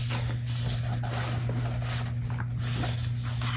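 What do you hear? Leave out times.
Hands rubbing and scratching the paper of a book: a string of short, crisp strokes.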